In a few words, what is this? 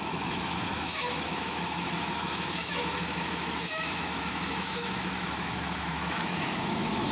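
fire truck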